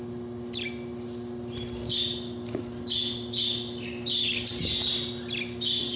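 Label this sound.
budgerigar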